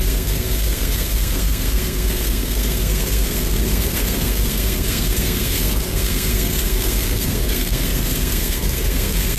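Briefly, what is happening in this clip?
Steady road noise heard inside a Jeep's cabin at highway speed: a deep rumble from the tyres and engine with a faint steady hum, and rain on the windshield.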